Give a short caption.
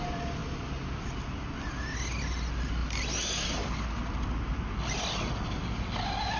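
Arrma Talion 6S RC truck's brushless electric motor whining, rising and falling in pitch as it accelerates and lets off. Bursts of its tyres tearing through high grass and dirt come with it.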